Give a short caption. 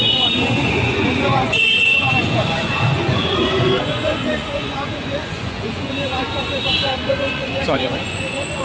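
Several people talking at once over steady road traffic noise.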